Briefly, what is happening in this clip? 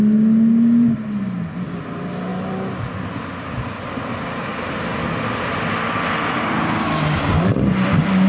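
Sports cars accelerating past one after another.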